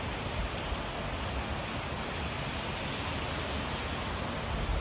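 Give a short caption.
Heavy rain falling steadily, a constant even hiss.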